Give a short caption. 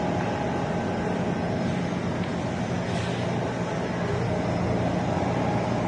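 Steady engine hum with a low drone and a fainter higher tone, unbroken throughout.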